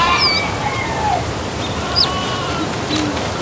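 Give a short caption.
Livestock bleating.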